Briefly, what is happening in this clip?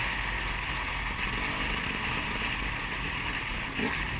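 Dirt bike engine running as it rides along a trail, its pitch rising and falling with the throttle, over a steady rushing noise.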